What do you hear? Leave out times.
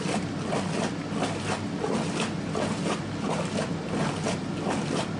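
Hotpoint Supermatic De Luxe 9414 twin-tub washing machine agitating in its wash tub.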